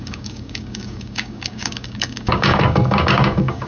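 Plastic ketchup sachet crinkling as it is squeezed out over a pan, with small clicks and a louder burst of rustling and clatter about two and a half seconds in, over a steady low hum.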